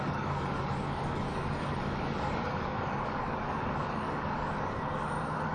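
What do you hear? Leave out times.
Jet airliner engines running on the ground, a steady, loud rush with a faint steady whine.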